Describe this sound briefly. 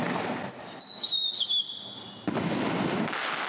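Two 5-inch canister shells with whistling tails. Each fires from its tube with a sudden report and whistles as it climbs.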